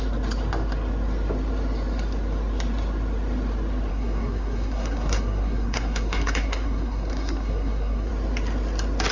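Scattered light clicks and crackles of transfer tape being peeled back off a vinyl label stuck to a clear plastic container, over a steady low hum.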